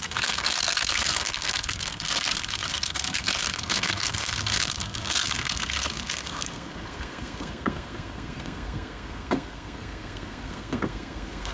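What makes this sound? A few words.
cloth rubbing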